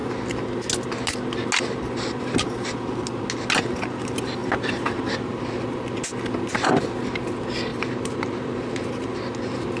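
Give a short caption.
Side cutters biting into the black plastic case of a potted hybrid module: a string of sharp, irregular cracks and snaps as pieces of the plastic break away.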